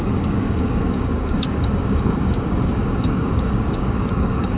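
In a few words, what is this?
car interior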